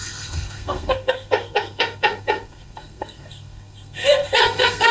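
A woman laughing in short, evenly spaced bursts, about four a second. A quieter run is followed by a pause and then a louder run near the end: a shrieking laugh that gets likened to a pterodactyl.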